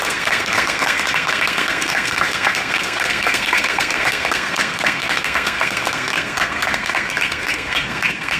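Audience applauding, with many sharp claps from hands close by standing out over the steady clapping of the crowd.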